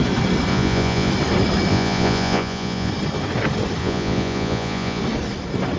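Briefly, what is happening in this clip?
Motorcycle riding at speed on a highway: wind rushing over the microphone mixed with the engine running steadily.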